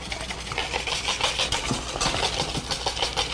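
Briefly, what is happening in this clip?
Wire whisk beating cream by hand in a chilled bowl: a fast, regular run of clicks as the wires strike the sides of the bowl.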